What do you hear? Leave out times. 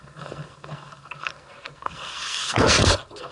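A pad of patterned designer paper being leafed through by hand: soft rustles and light taps of sheets being turned and lifted.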